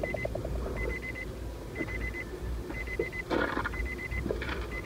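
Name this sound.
car chime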